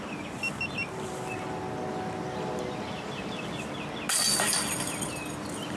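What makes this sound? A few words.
disc golf basket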